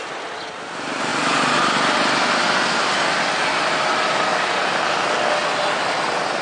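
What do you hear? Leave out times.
Jet engines of a landing Boeing 767-200 airliner.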